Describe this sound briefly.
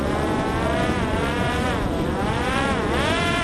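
Parrot Disco's electric propeller motor whining at high speed over a rush of wind noise.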